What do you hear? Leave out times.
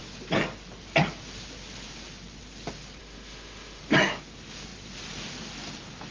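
Straw-filled sacking mattresses rustling as a man shifts and pushes his way out of the pile, over a steady hiss.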